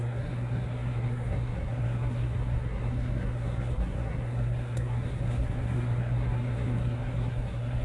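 Cabin noise inside a Taiwan High Speed Rail 700T train running at speed: a steady low rumble with a faint, steady higher hum above it.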